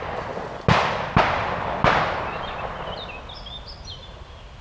aleja Spacerowa, Siemianowice Śląskie, Polska - shooting range
close to the shooting range
(Sony PCM D50 DPA4060)